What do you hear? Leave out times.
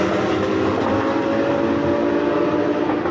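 Race cars' engines going past one after another, each note swelling as the car comes by and falling away, with several engines overlapping.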